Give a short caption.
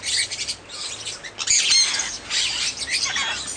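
A group of birds chirping and squawking nonstop, many short high-pitched calls overlapping, with a faint low hum underneath.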